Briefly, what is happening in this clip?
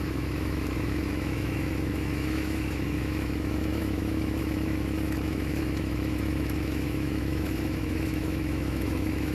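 Quad ATV engine running steadily at cruising speed on a dirt trail, a continuous drone with some rattle from the ride.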